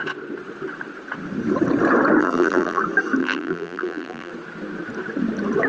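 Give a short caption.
Scuba regulator breathing heard underwater.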